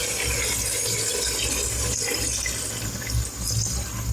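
Water poured from a glass into a hot pot of fried meat and potatoes, a continuous pouring and splashing into the oily gravy.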